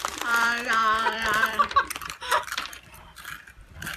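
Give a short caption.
A child's wordless, drawn-out vocal sounds through a cheek retractor holding the mouth wide open: two held cries.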